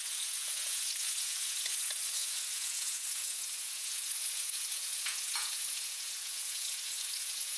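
Shrimp and sliced meat sizzling steadily in hot oil in a wok, with a spatula stirring and scraping against the pan a few times.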